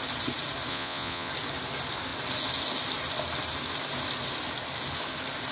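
Plantain slices sizzling as they fry in butter in a pan: a steady hiss that swells briefly about two seconds in.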